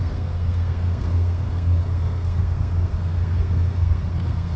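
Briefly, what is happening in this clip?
Steady low engine rumble of a nearby motor vehicle, with a few faint high clicks over it.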